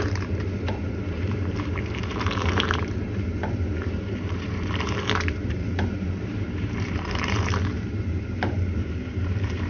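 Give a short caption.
Boiling milky tea (desi chai) in a steel saucepan being aerated with a ladle: ladlefuls poured back into the pan from a height, splashing into the froth again and again, over a steady low hum.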